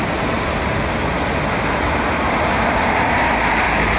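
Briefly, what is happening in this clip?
Road traffic noise, a steady rush that swells and eases as vehicles pass.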